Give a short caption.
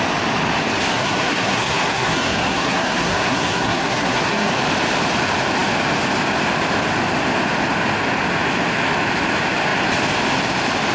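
Heavy ocean surf breaking and washing ashore: a steady rushing of waves.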